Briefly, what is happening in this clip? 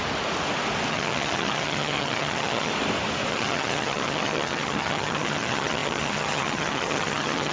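A rainforest creek running, a steady, even rush of water.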